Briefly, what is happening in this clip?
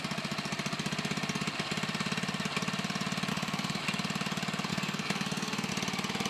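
1976 two-horsepower Briggs & Stratton single-cylinder engine on a mini bike, running steadily at one speed and purring like a kitten.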